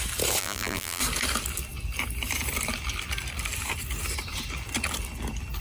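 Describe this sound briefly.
Hands digging and crumbling dry soil and leaf litter: scattered crunches and rustles.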